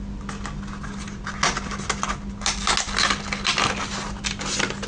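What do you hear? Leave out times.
Irregular clicks, taps and crinkles of hands opening plastic-windowed boxes and packs of small LED bulbs and handling the bulbs. A steady low hum runs underneath.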